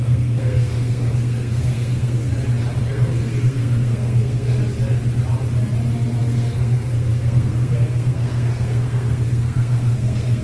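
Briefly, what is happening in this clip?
A steady, loud low rumble at a tabletop Korean barbecue grill, with faint voices in the background.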